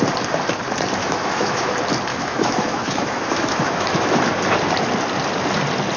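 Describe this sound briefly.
Steady rain falling, with many individual drops ticking sharply against hard surfaces.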